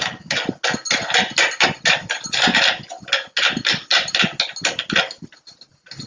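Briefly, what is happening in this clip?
Ribbed glass lamp shade being twisted by hand onto its socket.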